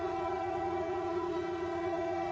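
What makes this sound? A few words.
train horn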